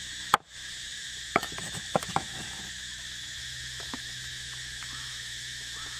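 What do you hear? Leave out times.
Chopping with a blade on a wooden board.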